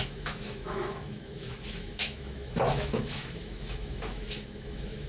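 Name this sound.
knocks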